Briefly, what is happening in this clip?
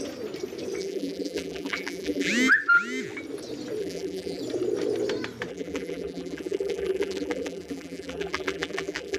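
A flock of domestic pigeons cooing continuously, many overlapping voices.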